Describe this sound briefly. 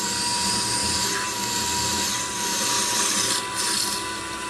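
Vertical mill spindle running with a faint steady whine while a twist drill bores through steel plate, pre-drilling the ends of a slot.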